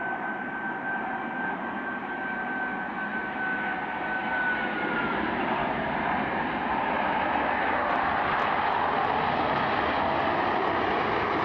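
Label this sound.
jet airliner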